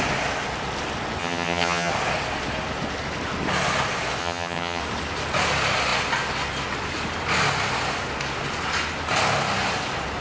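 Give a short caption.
A passenger river boat's engine runs steadily as the boat cruises.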